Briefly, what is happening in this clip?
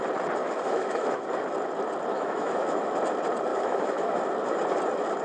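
Steady rush of wind on the microphone and tyre noise from a bicycle riding along a tarmac path, heard from a camera mounted on the bike.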